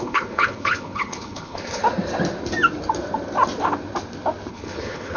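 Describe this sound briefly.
Newborn miniature schnauzer puppies squeaking.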